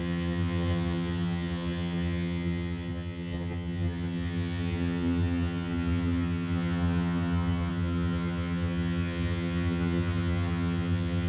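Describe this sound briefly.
Harley-Davidson Road King's V-twin engine running as the motorcycle rides along, heard from a camera mounted low by the front wheel, with wind and road noise.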